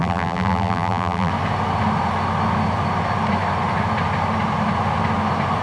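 New Holland CR7.90 combine harvester running steadily under load as it cuts barley: a constant, even mechanical drone.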